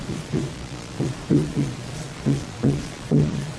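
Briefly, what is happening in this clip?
Marker pen writing on a whiteboard.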